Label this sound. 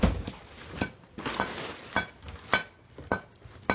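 hammer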